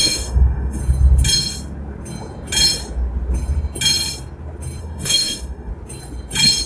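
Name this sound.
crossing bell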